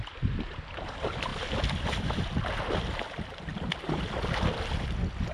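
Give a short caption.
Strong wind buffeting the microphone in gusts, over the steady wash of surf.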